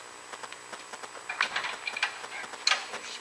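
A wrench ratcheting on a conveyor belt take-up bolt as it is tightened: a run of light metal clicks, with a few sharper clinks in the second half.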